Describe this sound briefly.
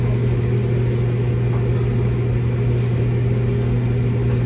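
Steady low mechanical hum in a small room, even and unchanging throughout.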